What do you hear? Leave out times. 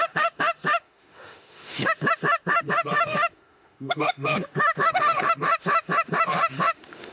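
Goose calls worked hard to bring in a flock of lesser Canada geese: fast runs of clucks in bursts with short pauses between.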